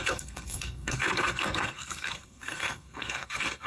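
Cardstock being handled on a craft table: a series of light paper rustles, scrapes and taps, busier at first and thinning out in the second half.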